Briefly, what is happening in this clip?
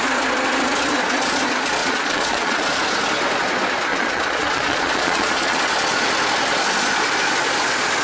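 IFA W50 truck's naturally aspirated diesel engine idling steadily just after a cold start, with its pre-heater used to help it fire.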